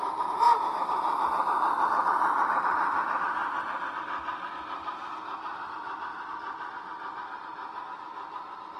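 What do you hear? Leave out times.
S scale model freight train rolling along the track with a steady whine.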